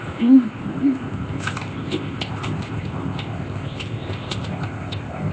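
Crisp crunching bites and wet chewing of raw green mango dipped in red chilli paste, with many sharp crackly clicks from about one and a half seconds in. A steady low hum runs underneath.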